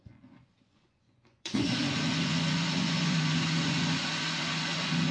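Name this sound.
mixer grinder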